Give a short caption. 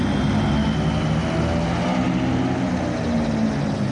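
Passenger hovercraft's engines and twin ducted propellers running loudly as it approaches and comes up onto the bank.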